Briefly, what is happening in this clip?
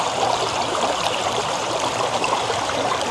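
Shallow creek water flowing steadily over stones.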